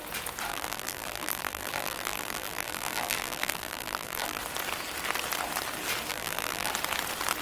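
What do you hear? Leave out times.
Rainwater pouring in a steady stream from a sheet-metal gutter spout and splashing onto a mesh screen on top of a 300-gallon rainwater tank. It is a steady splashing hiss with many small crackling drips.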